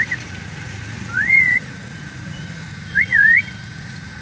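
A person whistling to call a puppy: three short whistles that slide up and down, about a second and a half apart.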